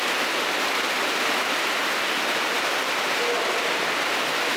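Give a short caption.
Steady splashing of breaststroke swimmers racing in a large indoor pool, blended into the echoing noise of the pool hall.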